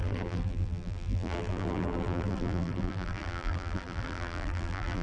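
Wind rushing over the microphone of a camera riding on a mountain bike descending a stony dirt trail, over a rough rumble of tyres on loose gravel. The hiss eases briefly about a second in, then picks up again.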